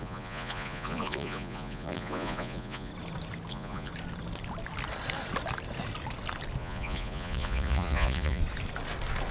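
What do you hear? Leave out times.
Wind rumbling on the microphone.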